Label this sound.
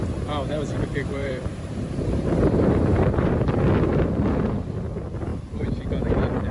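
wind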